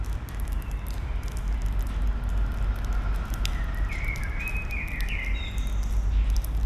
Pont Adolphe, Luxembourg - under bridge, drops
dripping water below Pont Adolphe, sound of traffic
(Olympus LS5, Primo EM172)